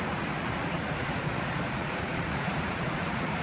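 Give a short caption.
Waterfall plunging into its pool: a steady, even rushing of falling water.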